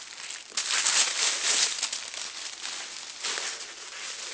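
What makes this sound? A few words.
paper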